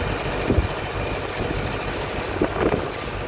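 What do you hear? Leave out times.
Boat engine running steadily at low revs, with a few scattered knocks over it.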